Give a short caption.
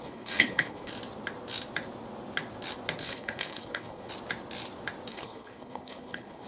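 Ratchet wrench clicking in many short, irregular runs as the valve cover nuts are tightened down, with light metal clinks of the tool.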